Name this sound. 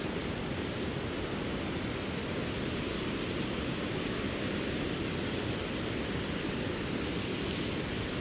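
waterfall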